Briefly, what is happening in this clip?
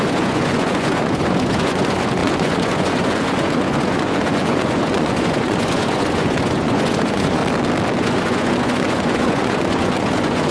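Can-Am Spyder three-wheeled motorcycle running at road speed, its engine note steady under heavy wind rushing over the microphone.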